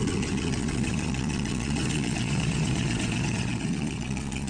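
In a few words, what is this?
truck engine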